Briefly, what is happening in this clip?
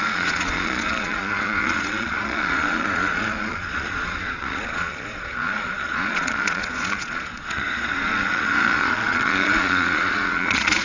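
Yamaha YZ250F four-stroke single-cylinder motocross engine racing, its revs climbing and dropping again and again through the gears. Wind rushes steadily over it.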